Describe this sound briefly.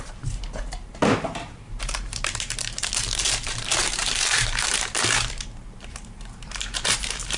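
Foil wrapper of a hockey card pack crinkling and tearing as it is opened by hand, in a long run of crackly rustles.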